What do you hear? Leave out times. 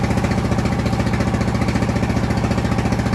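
Engine-driven clay brick-moulding machine running with a steady, unchanging drone.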